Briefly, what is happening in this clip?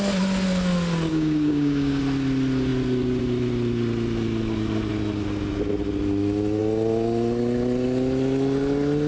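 Motorcycle engine heard from the rider's seat on the move.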